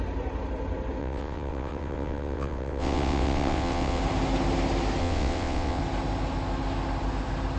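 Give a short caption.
Heavy truck engine running steadily, the sound of the machinery that feeds the concrete bucket during a concrete pour.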